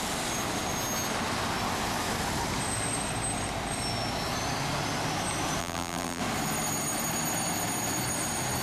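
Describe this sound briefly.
Diesel engine of a Seagrave fire engine running as the rig pulls out and drives off, amid steady city street traffic.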